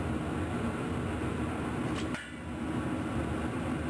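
Beef roast sizzling in hot wine and onion juices in a stainless steel pot on a gas burner: a steady, dense crackle, with one short knock about two seconds in.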